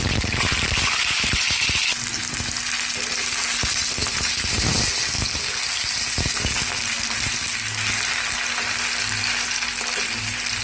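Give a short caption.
Raw green banana slices frying in hot oil in a kadai.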